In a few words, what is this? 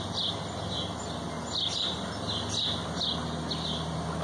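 bird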